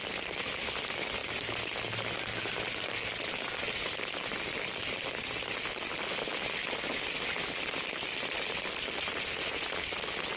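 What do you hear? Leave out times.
Steady rain falling on a surface: an even hiss with many individual drops ticking through it.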